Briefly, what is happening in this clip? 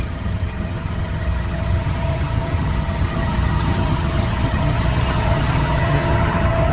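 Vehicle engine running steadily and growing louder, over a constant low rumble.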